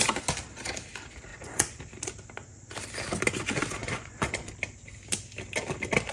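Soft rustling of paper with scattered light clicks and taps as cash envelopes and placeholder cards are handled.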